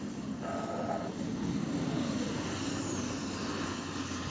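Military helicopter turbine running: a steady engine rush with a thin, high, steady whine, and a fainter whine that falls in pitch about halfway through.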